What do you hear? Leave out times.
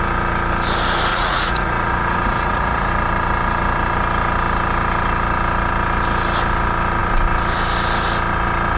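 Gravity-feed airbrush spraying paint in repeated short bursts, a hiss that starts and stops each time the trigger is pressed and released.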